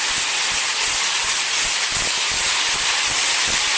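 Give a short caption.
High-speed film slitting and rewinding machine running: a steady hiss of plastic film travelling over the rollers and winding onto the rewind shafts.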